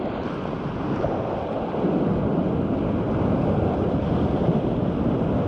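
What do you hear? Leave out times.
River rapids rushing close around a whitewater kayak, a steady rush of moving water.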